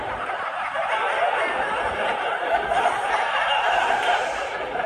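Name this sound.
audience laughter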